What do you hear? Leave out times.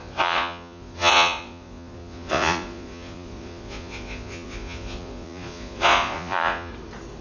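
Kitchen knife chopping okra on a cutting board: a few separate knocks.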